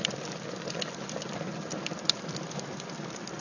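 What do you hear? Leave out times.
Wood fire of burning logs in a fireplace, crackling faintly: frequent small sharp pops at irregular intervals over a low, steady rush of flame.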